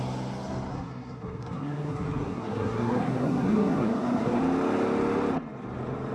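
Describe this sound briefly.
Car engine accelerating hard, its note climbing steadily in pitch.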